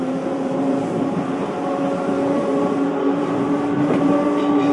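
Inside an Odakyu 1000 series electric train car on the move: the traction motors give a steady whine whose tones rise slowly in pitch, over the rumble of wheels on rail. A couple of short knocks come about four seconds in.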